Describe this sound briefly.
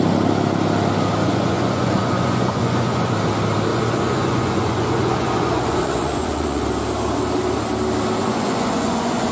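Diesel engine of a UD Nissan Diesel dump truck running under load as it climbs the hill and passes close by.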